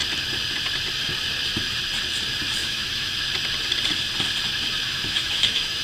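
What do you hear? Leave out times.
Four-week-old puppies playing and wrestling on carpet and newspaper: soft scuffling, rustling and small clicks over a steady hiss.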